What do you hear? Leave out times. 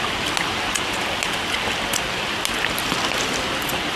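Steady rush of a flowing river.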